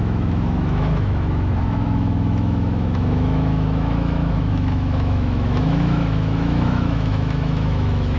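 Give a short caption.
Side-by-side UTV engine running steadily while driving over rock, heard from inside the open cab, its pitch rising and falling gently with the throttle.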